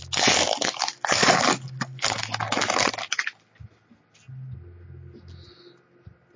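A trading card pack wrapper being torn open and crinkled by hand, in several loud crackling bursts that stop about three seconds in. After that only a faint low hum remains.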